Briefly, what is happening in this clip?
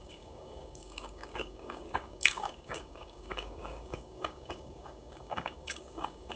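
A person chewing and biting a meal of egg-battered sausage and Korean side dishes, with many crisp crunches and clicks.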